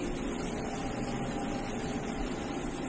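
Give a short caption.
New Holland TD90 tractor's diesel engine running steadily under load, heard from inside the cab while pulling a cotton planter.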